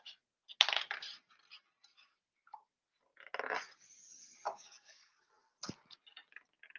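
Pages of a hardcover picture book being handled and turned: soft paper rustles with a few light taps and a sharp click about five and a half seconds in.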